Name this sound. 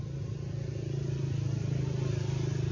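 vehicle engine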